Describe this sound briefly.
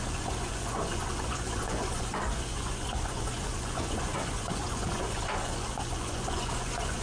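Aquarium water trickling steadily over a low hum, with scattered light clicks and knocks.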